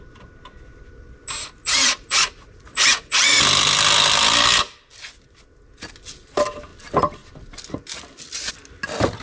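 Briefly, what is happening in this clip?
Cordless drill running into wood: a few short bursts.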